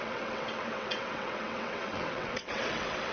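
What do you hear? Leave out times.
Steady cooling-fan whir with a faint steady hum, from a Supertig 315EX inverter TIG welder that is switched on and idling.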